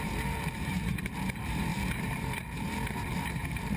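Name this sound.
truck engine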